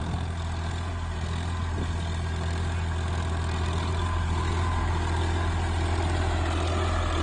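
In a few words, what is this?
tractor engine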